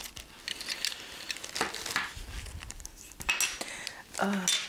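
Several sharp clicks and light knocks of small hard clear-plastic pieces being handled and set down on a wooden tabletop: the little container holding a beeswax puck for thread.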